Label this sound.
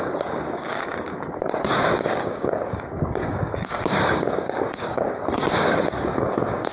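fireworks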